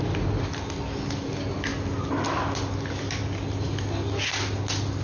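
Light clicks and scrapes of shells and a grilled filefish being turned and lifted on a wire grill rack over a charcoal stove with wooden chopsticks, over a steady low hum. A louder scrape comes near the end.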